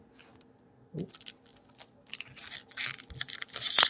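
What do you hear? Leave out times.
Foil wrappers of 2018 Topps Series 2 baseball card packs being torn open and crinkled by hand, in several bursts of crackling with short pauses between.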